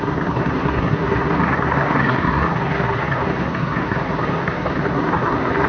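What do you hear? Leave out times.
Diesel locomotive hauling coaches as it approaches.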